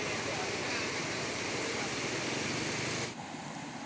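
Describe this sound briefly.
Steady, loud rush of floodwater pouring through a dam's sluice gates.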